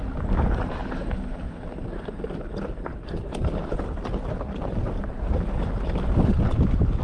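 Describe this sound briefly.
Wind buffeting the microphone while riding a mountain bike down a trail, with the rumble of tyres on dirt and frequent clattering knocks and rattles from the bike.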